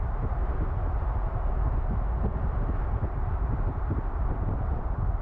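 Wind buffeting the microphone over the road and tyre noise of a moving car: a loud, steady rumble with a rushing hiss.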